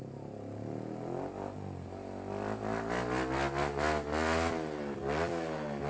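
Yamaha R15M's single-cylinder engine through a loud aftermarket full exhaust, running low at first, then revved up and down repeatedly from about two and a half seconds in, with sharp crackles between the revs.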